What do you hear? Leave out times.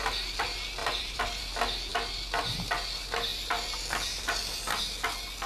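Hexbug Spider robot walking on a wooden tabletop.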